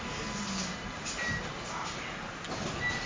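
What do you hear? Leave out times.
Interior running noise of a Vienna U-Bahn Type V train moving slowly along a station platform: a steady low rumble.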